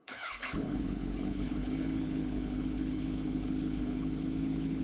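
Kawasaki Z H2 SE's supercharged inline-four engine started on the electric starter: a brief whir of cranking, then the engine catches under a second in and settles straight into a steady idle.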